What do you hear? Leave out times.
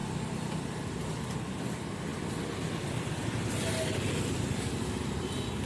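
Steady street traffic noise: vehicle engines and road hum.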